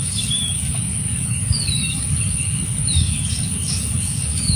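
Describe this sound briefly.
Outdoor ambience: birds calling with repeated short falling chirps and two rapid trills, over a steady low rumble and a steady high whine.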